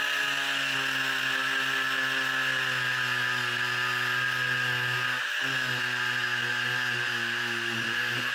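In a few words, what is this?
angle grinder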